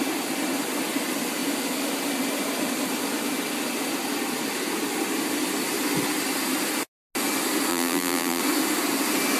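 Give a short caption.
Plastic spiral hose extrusion line running.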